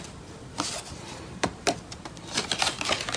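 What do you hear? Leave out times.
Black cardstock panels of a folding paper gift box being handled and unfolded: faint rustling swishes with light taps and clicks scattered throughout.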